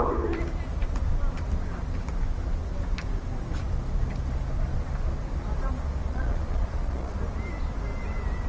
Russland, Stalingrad Mamaew Kurgan 2
Volgograd Oblast, Russia